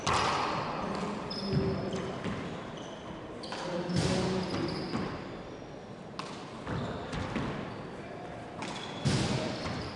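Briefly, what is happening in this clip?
Handball rally.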